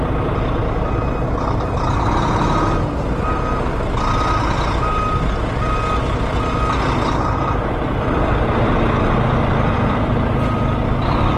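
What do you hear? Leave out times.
Semi-truck's diesel engine running at low speed while the rig manoeuvres.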